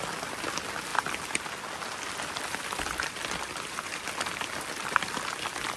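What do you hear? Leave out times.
Rain falling steadily, with many separate sharp drop hits scattered through the steady hiss.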